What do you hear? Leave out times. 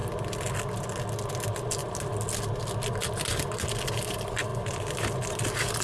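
Plastic wrap being slit with a utility knife and torn and pulled off a cardboard box, with many sharp crackles, crinkling and scraping, over a steady low hum.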